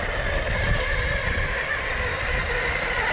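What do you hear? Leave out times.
Kyosho Blizzard SR RC snowcat's brushed 540 electric motors and metal gearboxes whining, the pitch rising and falling with the throttle.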